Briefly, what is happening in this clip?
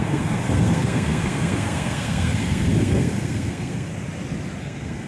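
Wind buffeting the microphone over the wash of breaking ocean surf.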